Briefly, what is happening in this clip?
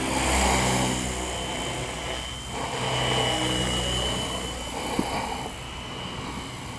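Small electric RC helicopter, a belt-drive-modified Funcopter, in flight.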